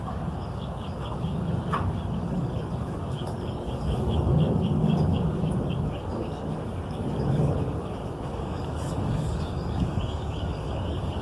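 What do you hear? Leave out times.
Small birds chirping in short, quick trills over a steady low background rumble.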